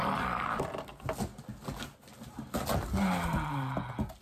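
A taped cardboard box being pulled open by hand: a rasping rip of packing tape and cardboard in the first second, then scraping and a few knocks. About three seconds in there is a low, sliding creak.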